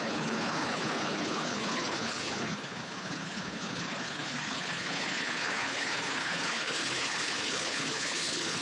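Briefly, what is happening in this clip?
Street traffic noise played back over a hall's loudspeakers.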